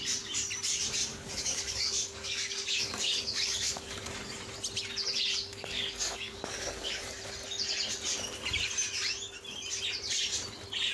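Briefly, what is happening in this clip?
A cage full of canaries, red mosaic birds among them, fluttering their wings and flapping about the perches while many of them chirp and twitter at once, with a faint steady hum underneath.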